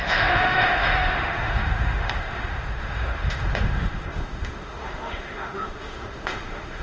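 Wind rumbling on an action-camera microphone, with faint distant voices of players talking. There are a few light clicks, and one sharp knock about six and a half seconds in.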